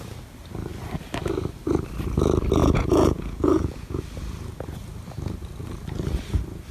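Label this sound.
cat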